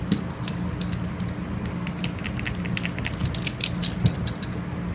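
A pen writing on paper: quiet, irregular small scratches and taps, thickest about three and a half to four and a half seconds in, over a faint steady hum.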